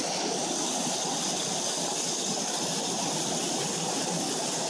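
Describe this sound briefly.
Creek water rushing over a smooth rock chute into a pool.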